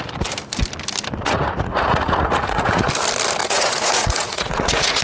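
Pink butcher paper rustling and crinkling as it is pulled, folded and pressed around a brisket, a dense run of irregular crackles.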